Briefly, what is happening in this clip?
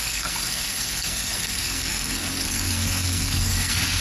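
Pad Thai stir-frying in a wok: oil sizzling steadily while a metal spatula stirs and tosses the ingredients and rice noodles.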